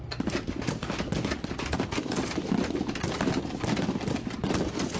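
Rapid automatic gunfire, one long unbroken burst of fast shots that starts suddenly about a third of a second in.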